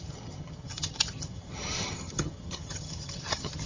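Baseball cards being handled by hand, faint: scattered light clicks and taps of card on card, with a short sliding rustle about two seconds in.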